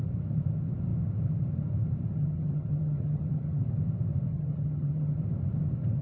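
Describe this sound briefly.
Steady cabin noise of a Boeing 777-300ER at cruise: an even, low rumble of its GE90-115B engines and the airflow over the fuselage, heard from inside the cabin.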